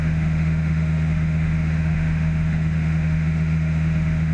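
Cessna 152's four-cylinder Lycoming O-235 engine and two-blade propeller running steadily at power in the climb after takeoff, a loud constant drone with a strong low hum and no change in pitch.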